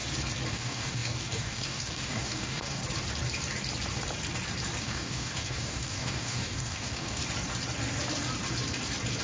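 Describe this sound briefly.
A steady rushing hiss, like running water, with a low hum underneath and a few faint clicks.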